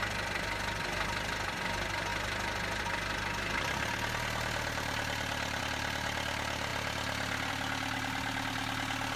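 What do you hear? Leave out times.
Four-cylinder inboard marine diesel engine running steadily at idle.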